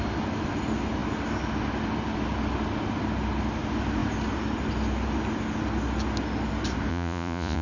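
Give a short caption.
A river hotel ship's diesel engines droning steadily as it passes, a low rumble with a steady hum held on one pitch.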